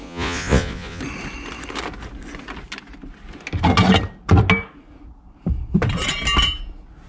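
Plastic sheet rustling as hands work over it, with a few knocks and clinks of metal tools being handled. A cluster of ringing metal clinks comes about six seconds in.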